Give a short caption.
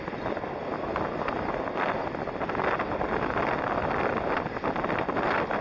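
Wind buffeting the microphone of a camera worn by an inline skater moving fast, over the rush of inline skate wheels rolling on asphalt. The noise swells and eases irregularly.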